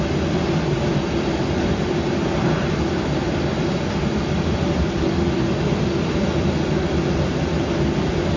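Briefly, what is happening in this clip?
Gas burner roaring steadily under a large aluminium cooking pot.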